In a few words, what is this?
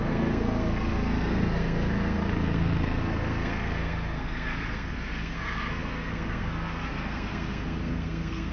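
helicopter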